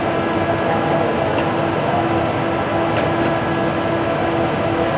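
Steady mechanical drone with a constant low hum, with a couple of faint clicks about three seconds in.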